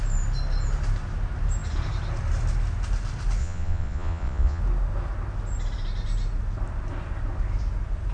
čuteči, drsiš po njem
trenutki utripajoče ranjenosti
od drugega, od njega
ob sebi ...
čuteči drsiš po njem
trenutki utripajoče ranjenosti
od drugega
ob sebi hočeš še bližje
nastavljaš telo besede
razpiraš čas
da dosegaš najtanjše tančice
v besedah
hočeš čutiti samost
v kateri počiva prašno jutro poletnega žvrgolenja
while seated on a stump, birds and tree branches, spoken words
reading poems fragments on silences, written in summer mornings in 2013
Trieste, Italy